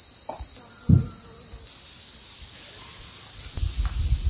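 Steady, high-pitched drone of insects, with short fast-pulsing chirps in it near the start and again near the end. A soft thump about a second in and some low rumbling near the end.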